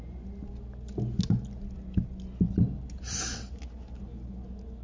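Handling of jewellery pliers and a small metal chain on a tabletop: a few soft knocks and clicks, the loudest a little under three seconds in, then a brief rustle. A low steady hum underneath.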